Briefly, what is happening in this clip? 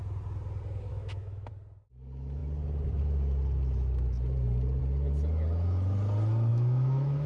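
Turbocharged 3S-GTE inline-four of a Toyota MR2 SW20, running through an aftermarket cat-back exhaust.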